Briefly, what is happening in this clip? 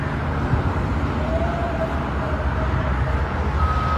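Caterpillar 950K wheel loader's diesel engine running and swelling louder under throttle as it works.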